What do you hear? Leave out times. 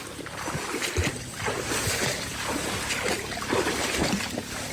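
Footsteps pushing through tall grass, the stems swishing against legs with each stride.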